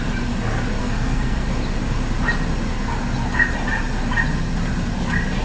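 Small dogs barking from behind a house window: a run of quick, short barks starting about two and a half seconds in, over a steady low background rumble.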